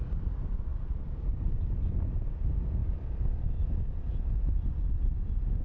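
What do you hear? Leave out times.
Wind buffeting the microphone while moving along a city road, over a steady low rumble of road traffic.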